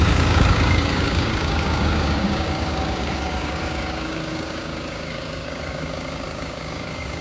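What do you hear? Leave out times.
Backhoe loader's diesel engine cranked by the starter in two bursts that cut off without it catching, a few sharp clicks.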